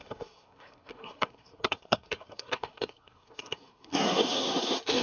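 Light clicks and knocks of a plastic tray and tools being handled, then about four seconds in a small cordless electric screwdriver starts running steadily, backing out a 10 mm bolt. It stops for a moment just before the end.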